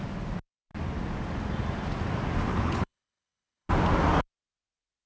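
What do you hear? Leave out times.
Street traffic noise from passing motorbikes and cars, heard through a wireless lavalier microphone at a distance.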